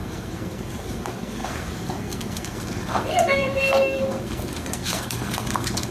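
Mostly a quiet room. About halfway through comes one drawn-out vocal sound, a short rise and then a held note, and near the end a few light taps.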